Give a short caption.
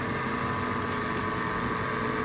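Belt-driven metal lathe running steadily while a twist drill in the tailstock bores into the spinning metal workpiece, a constant hum and whine with a few sharp clicks.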